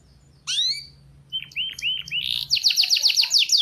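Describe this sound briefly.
Canary singing.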